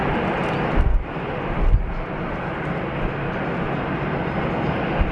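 Airbus A380's four Rolls-Royce Trent 900 jet engines running at taxi power: a steady jet rumble and hiss, with a few brief low thumps about a half and one and a half seconds in and near the end.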